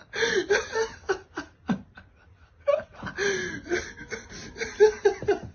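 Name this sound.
laughter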